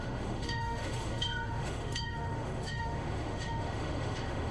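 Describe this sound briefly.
A train rolling past close by.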